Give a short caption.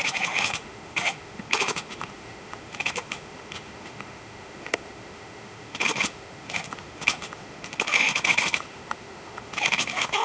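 Cat meowing in a rapid series of short calls with brief gaps between them.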